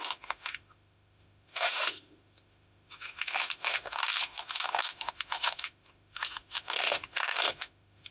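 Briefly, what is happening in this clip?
Clear plastic wrapper crinkling and tearing as it is peeled off a cardboard box of matches.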